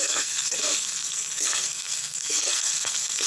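Metal spatula stirring and scraping fried rice in a metal kadhai, with repeated scrapes over the steady sizzle of the rice frying in oil.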